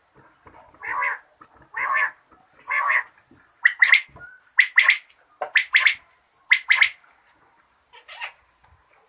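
Caged bird calling: three short harsh notes, then a run of sharp two-note calls about one a second, the last one fainter.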